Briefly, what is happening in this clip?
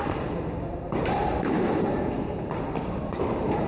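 Badminton rally.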